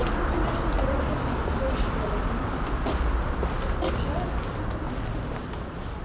Rijeka, Croatia - Book Caffe Living Room 2
January 2017